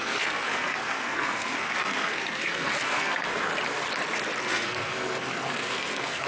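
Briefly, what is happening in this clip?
Water running in a roadside ditch, with a few sharp clicks of handling noise.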